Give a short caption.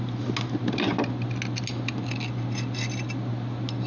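Small steel SKS rifle parts clicking and clinking together as they are handled, with the recoil spring and guide rod drawn out of the bolt carrier.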